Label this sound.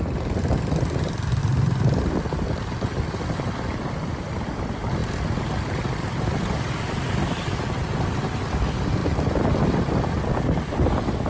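vehicle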